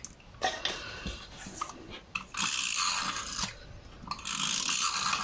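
Paper and thin cardboard being handled at a craft table: rustling and crinkling with scattered light taps and clicks.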